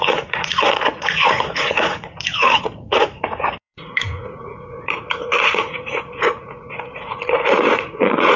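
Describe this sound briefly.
Ice coated in matcha green tea powder being bitten and chewed, a rapid run of hard crunches one after another.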